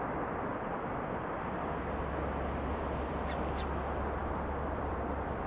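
Steady wind rushing over the microphone with a low rumble of gusts, and a bird giving two short calls a little over three seconds in.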